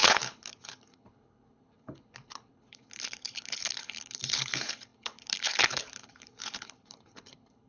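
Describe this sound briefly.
Foil wrappers of Topps baseball card packs torn open and crinkled by hand, one pack after another.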